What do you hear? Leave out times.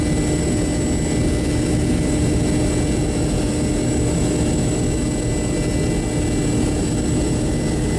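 An MD-88's rear-mounted Pratt & Whitney JT8D-219 turbofan running at low taxi power, heard inside the cabin right beside the engine: a steady drone with a constant high whine.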